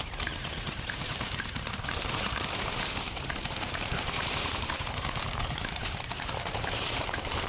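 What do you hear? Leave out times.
Continuous crackling and rustling of dry fallen leaves underfoot as players move through the woods, mixed with handling noise from the camera being carried along.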